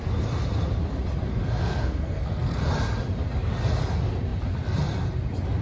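Double-stack container train's well cars rolling past on steel wheels: a steady, loud, deep rumble with a brighter clatter about once a second as the wheels pass.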